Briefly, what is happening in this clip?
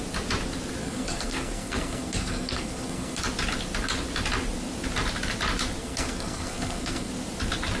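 Typing on a computer keyboard.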